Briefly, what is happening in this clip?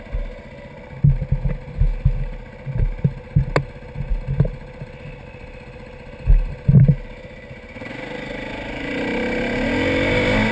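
Dirt bike engine running and revving as it is ridden over a rough trail, heard from a helmet camera with wind rushing on the microphone.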